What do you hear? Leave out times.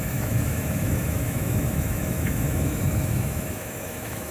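A steady low rumble with a faint, thin, steady hum, typical of machinery running.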